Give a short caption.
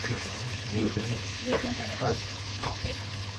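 Onion, ginger-garlic-chilli paste and tomato sizzling steadily in hot oil in a stainless steel pot, with a wooden spoon stirring and scraping through the mixture.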